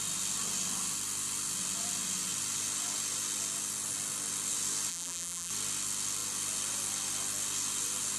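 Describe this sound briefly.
Hot air rework gun blowing steadily on a circuit board, a constant airy hiss with a low hum underneath, as it heats a shorted part to desolder it.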